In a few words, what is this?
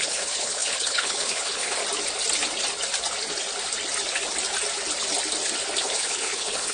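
water stream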